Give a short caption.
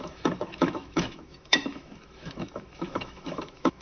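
A wire whisk stirs batter in a glass bowl, clinking against the glass.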